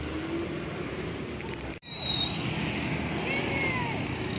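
Busy street hubbub of crowd voices and traffic noise. The sound drops out for an instant about one and a half seconds in; after that, scattered voices call out over the din.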